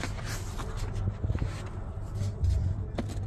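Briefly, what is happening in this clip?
Pages of a paper manual being turned and handled with a gloved hand: a few short, sharp paper rustles and clicks over a low handling rumble.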